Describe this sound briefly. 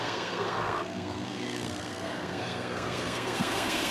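Two JetCat P120 model jet turbines of a large RC BAe 146 model airliner, running in flight as it passes.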